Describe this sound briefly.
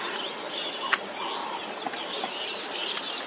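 Birds calling in the bush: many short, high chirps that fall in pitch, scattered throughout over a steady background hiss, with a few faint clicks.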